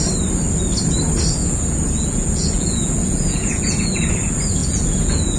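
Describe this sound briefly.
Backyard ambience: crickets keep up a steady high trill while small birds chirp short notes over and over, above a faint low hum of distant traffic.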